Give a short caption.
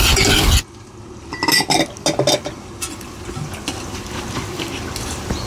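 A metal spoon stirring sugar into pomegranate juice in a stainless steel pot, scraping and clinking against the metal.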